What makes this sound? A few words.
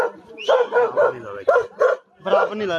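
dog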